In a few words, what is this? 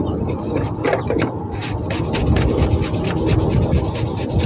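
ratchet wrench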